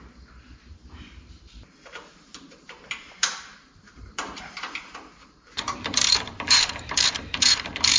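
Hand socket ratchet clicking in quick repeated strokes, about two a second, as a bolt is run in on the engine mounts, starting about five and a half seconds in after a few faint metal clinks.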